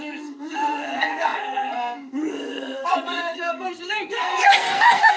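Voices talking and laughing, with a louder burst of shouting and laughter about four seconds in.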